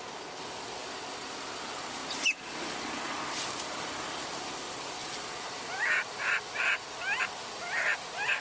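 Baby long-tailed macaque giving short, high distress cries, about six in a row in the second half, calling for its mother. A single sharp squeak comes about two and a half seconds in.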